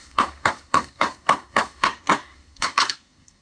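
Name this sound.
hammer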